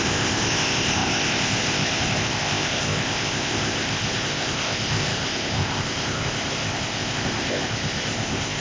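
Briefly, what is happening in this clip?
Waterfall's falling water rushing steadily, an even, unbroken noise.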